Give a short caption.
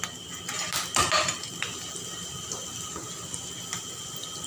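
Kitchen utensil clatter over medu vadas frying in oil: a slotted spatula clicking and tapping in a non-stick kadai.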